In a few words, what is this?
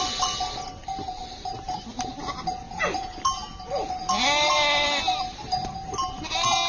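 sheep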